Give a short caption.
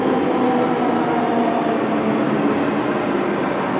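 MTR M-Train electric multiple unit running through an underground metro station without stopping.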